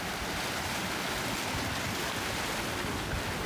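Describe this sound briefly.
Wind buffeting the microphone over choppy, splashing sea water.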